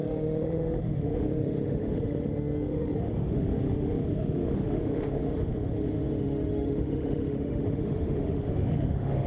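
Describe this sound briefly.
Suzuki GS500's air-cooled parallel-twin engine through a Dominator GP1 aftermarket exhaust, pulling up through the gears.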